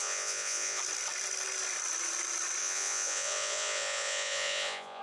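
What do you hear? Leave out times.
RC excavator's electric motors and gears whining as the boom, arm and bucket work and the upper body swings, in stop-start cycles that repeat.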